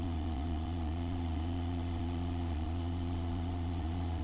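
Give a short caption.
Single-engine propeller plane's engine and propeller running steadily in flight, heard from inside the cockpit as an even, unchanging drone.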